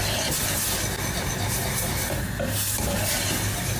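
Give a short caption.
A wire whisk stirring cocoa powder into hot sugar syrup in a stainless steel saucepan, its wires scraping and clicking against the pan.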